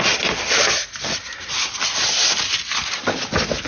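Sheets of paper rustling and sliding as journal pages are handled and laid down, with a few light taps in the first second.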